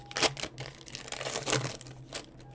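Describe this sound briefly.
Foil trading-card pack being torn open and its wrapper crinkled, in a run of crackling rustles. The cards inside rustle as they come out.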